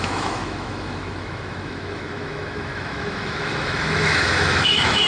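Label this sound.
traffic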